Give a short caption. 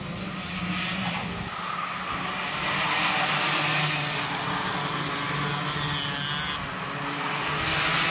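Several two-stroke racing kart engines running at speed, swelling and easing as the karts pass.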